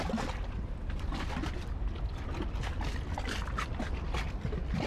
Märkisches Ufer, Mitte, Berlin, Germany - along the river Spree, next day
Sonopoetic paths Berlin
September 2015